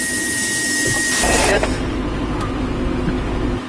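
Machinery inside a manned submersible: a steady hiss with a thin high whistle, which about one and a half seconds in gives way to a low, steady hum.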